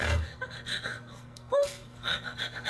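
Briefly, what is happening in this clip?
A cat meowing in short, broken cries.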